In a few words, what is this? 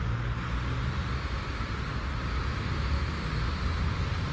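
train horn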